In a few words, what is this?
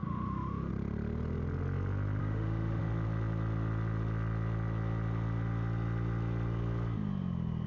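scooter engine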